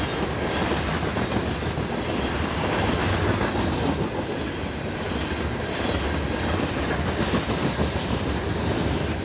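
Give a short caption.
Loaded potash covered hopper cars of a long freight train rolling past: a steady rumble and rattle of steel wheels on rail, with clicks as the wheels cross rail joints.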